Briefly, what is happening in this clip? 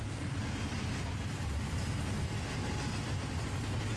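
Norfolk Southern freight train passing, its cars rolling and clacking steadily over the rails.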